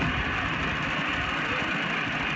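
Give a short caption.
Rail trolley rolling along a railway track: a steady grinding rumble of its wheels on the rails, with a few sharp clicks along the way.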